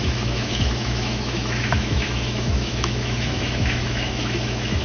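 Fish frying in hot coconut oil: a steady sizzle with many small crackles and pops.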